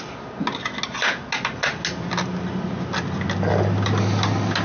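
Plastic clicks and knocks from a cordless-tool battery pack being handled on a workbench, about a dozen sharp clacks over a few seconds. A low steady hum comes in about halfway.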